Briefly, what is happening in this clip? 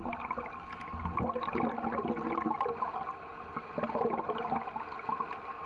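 Muffled underwater sound in a swimming pool: the sloshing and gurgling of a swimmer's front-crawl strokes, coming and going irregularly over a steady hum.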